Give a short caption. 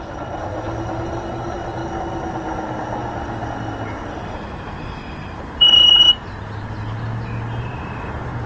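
Radio-controlled Piper J-3 Cub floatplane's motor running steadily as it taxis on the water.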